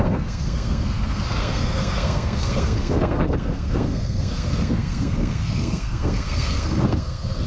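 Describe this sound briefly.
Wind rushing over the microphone of a camera on a BMX bike riding a track at speed, with tyre noise and knocks and rattles over the jumps.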